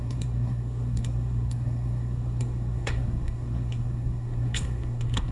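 Scattered light clicks of a computer mouse, its buttons and scroll wheel, about a dozen spread irregularly with a few sharper ones near the middle and end, over a steady low hum.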